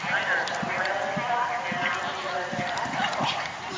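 Hoofbeats of a horse cantering on grass, a run of dull thuds about two to three a second, with voices talking in the background.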